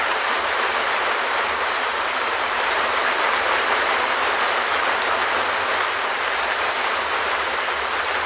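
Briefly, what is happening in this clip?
Steady rain falling on a perspex shed roof: a dense, even patter with individual sharper drop hits standing out here and there.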